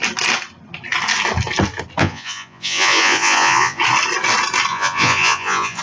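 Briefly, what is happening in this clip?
Plastic packaging of a collectible mini figure crinkling and rustling as it is worked open by hand, in two long stretches with a few sharp clicks between them.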